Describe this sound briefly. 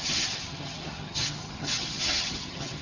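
Two steam locomotives, NSWGR 59 class 5917 and 32 class 3237, working together at low speed.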